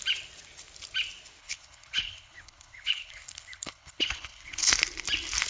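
Footsteps crunching on dry leaves and a dirt trail, about one step a second, with a few short high bird chirps. About four seconds in, the crunching and rustling of dry leaves gets louder and denser.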